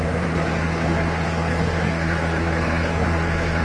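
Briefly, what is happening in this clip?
Light touring aircraft's engine and propeller droning steadily in flight, heard from inside the cabin.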